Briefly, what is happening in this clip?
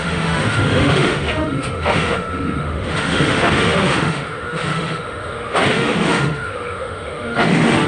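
Industrial sewing machine stitching in short irregular bursts, starting and stopping as the fabric is guided under the needle.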